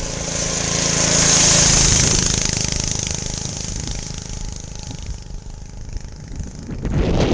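Homemade ATV's 6 hp Briggs & Stratton single-cylinder engine running as the machine drives past. It grows louder to a peak two or two seconds in, then fades as it moves away. Wind buffets the microphone near the end.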